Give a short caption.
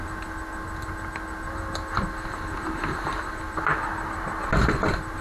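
Airsoft skull face mask and helmet being taken off by hand: scattered light clicks and knocks of the gear being handled.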